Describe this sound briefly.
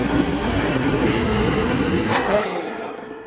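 Gunshots from shooters in the lanes of an indoor range.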